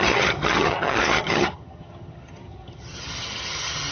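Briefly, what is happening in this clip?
Woodworking on a padauk axe handle.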